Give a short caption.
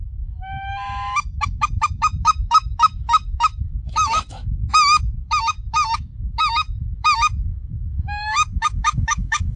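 Goose honking in four runs. Each run opens with a drawn-out rising note.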